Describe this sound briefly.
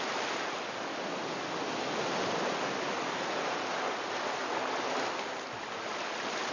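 Ocean surf: a steady rushing wash of breaking waves, swelling and easing slowly.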